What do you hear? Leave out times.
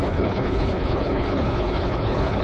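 Yamaha Ténéré 700's 689 cc parallel-twin engine running steadily at highway speed under a broad rush of wind and road noise.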